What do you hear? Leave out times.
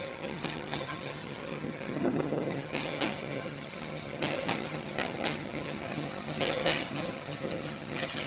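Island Line Class 483 train (former London Underground 1938 tube stock) pulling away and passing close by.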